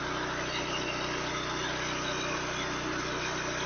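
Pressure washer wand spraying water through a fan tip onto vinyl siding and a door: a steady hiss with a low, even hum underneath.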